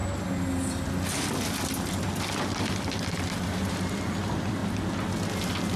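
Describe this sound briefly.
Large Caterpillar crawler excavator's diesel engine running steadily under load.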